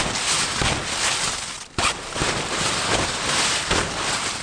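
Hail pelting a tent: a loud, dense crackle of many small impacts, starting abruptly.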